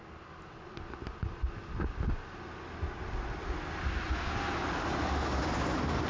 Soundscapes > Urban
Subject : Recording the church bells in Gergueil, from a small corner in the "Rue de la Barrière" street. Date YMD : 2025 September 02. Start rec at 06h58 ended 07h06 Location : 2 Rue de la Barrière, 21410 Gergueil. Sennheiser MKE600 with stock windcover. P48, no filter. A manfroto monopod was used. Weather : Clear sky, a little bit of wind (10km/h). 12°c ish Weather says "Humidity: 100%" I don't buy it... Processing : Trimmed and normalised in Audacity. Notes : Bells ring only at 7am, 12h mid day, 7pm. And a little before the hour (like 40s). No re-rings 5min after or whatnot.